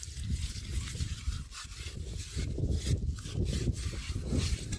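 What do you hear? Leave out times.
A scouring pad scrubbing a plastic plate by hand: a steady rough rubbing made of many short strokes.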